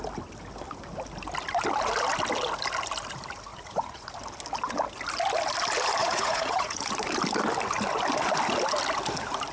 Captured with a Sound Devices MixPre-3 and a stereo pair of DPA4060s.
11 June 2019, 23:15